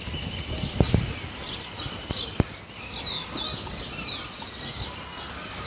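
Several birds chirping and whistling, many short calls rising and falling in pitch, over a low rumble of outdoor background noise, with a single sharp click about two seconds in.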